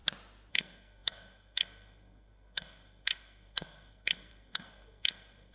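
Sharp, even ticking at about two ticks a second, with one beat skipped about halfway through.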